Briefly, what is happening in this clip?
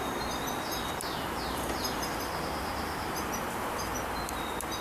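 Caged canaries chirping and singing short, fast trills, set against a steady background hiss, with a few sharp clicks.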